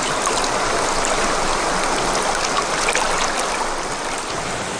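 Water running and splashing steadily, with small drips and patters, easing off near the end.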